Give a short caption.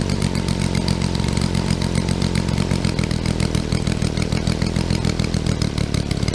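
Home-built 60 cm³ three-cylinder model engine, built after a large ship's diesel, running steadily with a fast, even beat of firing strokes.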